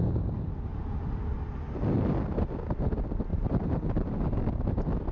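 Wind buffeting a camera microphone: a loud low rumble, with short knocks and rustles of handling starting about two seconds in.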